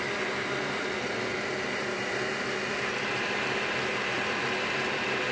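Stand mixer running steadily at one speed, its whisk beating egg and sugar batter for a sponge cake in a stainless steel bowl.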